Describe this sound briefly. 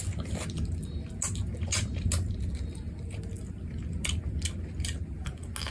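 Close-miked chewing and wet mouth clicks of a person eating rice and stew by hand.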